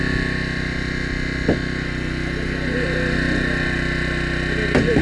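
Hydraulic power unit for Jaws of Life rescue tools running steadily, with a sharp knock about one and a half seconds in and two more close together near the end.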